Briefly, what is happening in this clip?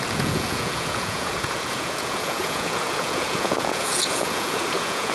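Steady rushing background noise.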